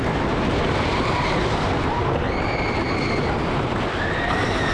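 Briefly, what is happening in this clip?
Phoenix wooden roller coaster train running at speed along its wooden track, a steady loud rumble and rattle, with wind buffeting the microphone.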